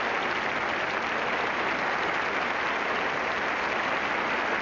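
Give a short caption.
Audience applauding: a dense, steady ovation in which no single claps stand out.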